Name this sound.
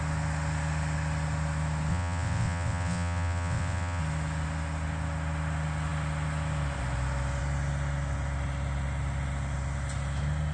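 pile hammer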